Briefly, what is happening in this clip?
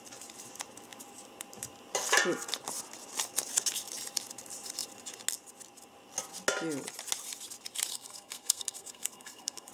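Small paper lottery slips being folded and creased by hand.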